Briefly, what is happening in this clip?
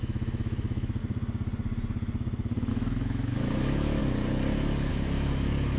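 2014 Honda Rancher 420 ATV's single-cylinder four-stroke engine running under throttle.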